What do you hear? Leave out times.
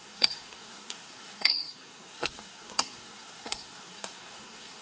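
A hatchet striking an upright wooden pole again and again.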